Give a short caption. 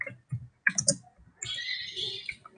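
Computer keyboard keys clicking in an irregular run as a short phrase is typed.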